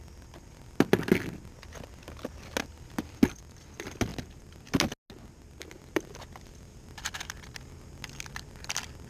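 Light clicks and hollow knocks of fishing tackle being handled in a plastic kayak, as hooks and rod are worked by hand and bump the hull. The loudest knocks come in the first half; after a brief dropout about halfway only faint small clicks remain.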